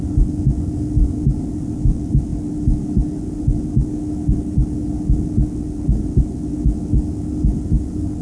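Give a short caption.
A woman's heartbeat heard through a stethoscope on the chest: a steady, regular run of soft low thumps over a faint steady hum.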